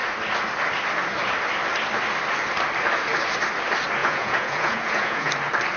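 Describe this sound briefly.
Audience applauding, many hands clapping together.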